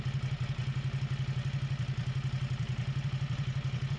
Sound effects > Other mechanisms, engines, machines
puhelin clip prätkä (1)
Ducati, Motorcycle, Supersport